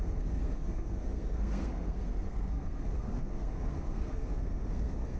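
Road and wind noise inside a moving car: a loud, steady, deep rumble with no pauses.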